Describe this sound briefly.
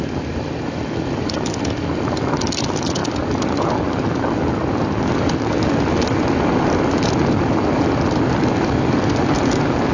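Motorcycle ridden from the rider's seat.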